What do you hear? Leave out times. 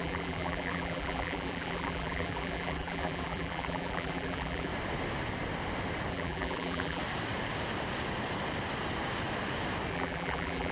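A radio-controlled model airplane in flight, heard from its onboard camera: a steady rush of wind and propeller noise with a thin motor whine whose pitch steps down a few times.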